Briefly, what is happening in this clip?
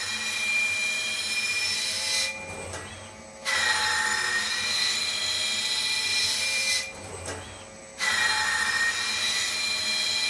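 Spinning abrasive wheel grinding the arms of a metal five-star chair base held by a KUKA robot arm.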